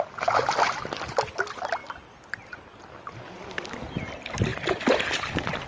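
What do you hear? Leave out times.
Close water splashing and sloshing in irregular bursts: a trout thrashing at the surface and a landing net dipped and moved through the river.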